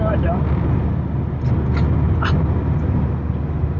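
Steady low rumble of an idling engine, with two short light clicks about two seconds in, half a second apart, as the plastic cap is lifted off a truck's power steering reservoir.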